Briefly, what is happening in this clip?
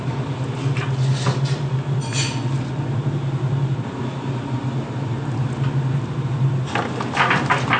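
Gloved hands moving raw chicken frames around in a steel stock pot, with a few brief wet handling sounds.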